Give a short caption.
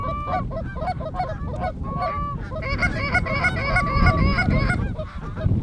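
Flock of Canada geese honking overhead.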